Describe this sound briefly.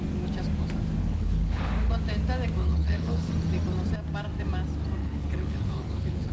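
A woman talking in Spanish, partly buried under a loud, steady low drone.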